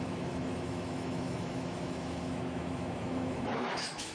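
Okuma MA60HB horizontal machining center running with a steady mechanical hum holding several low tones. Near the end comes a short rush of air and a couple of sharp clunks as the automatic tool changer's shutter opens and a tool is swapped into the spindle.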